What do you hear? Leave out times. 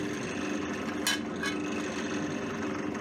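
Bench drill press motor running at a steady hum while a 6 mm hole is drilled through a small steel plate clamped in a vise.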